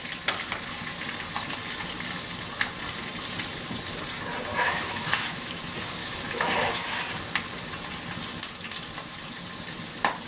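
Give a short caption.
Salt pork sizzling as it fries in a pan over an open hearth fire, with scattered sharp clicks.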